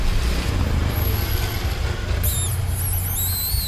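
Low wind rumble on the microphone, with a few high, bending squeaks from about two and a half seconds in.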